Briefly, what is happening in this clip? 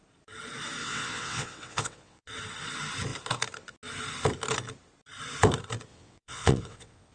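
A knife slicing again and again through a block of kinetic sand.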